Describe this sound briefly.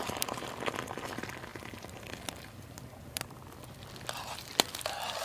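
Rustling and crinkling of gear being handled, with scattered sharp clicks.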